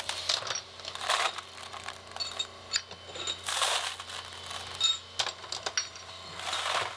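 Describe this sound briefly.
Steel bearing balls and bearing parts clinking as they are handled: many sharp metallic clinks over a steady low machine hum.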